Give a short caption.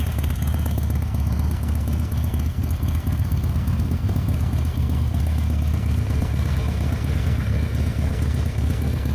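2000 Harley-Davidson Night Train's Twin Cam 88B V-twin engine idling steadily.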